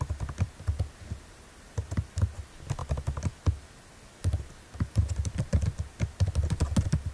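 Typing on a computer keyboard: irregular runs of key clicks with short pauses, busier in the second half.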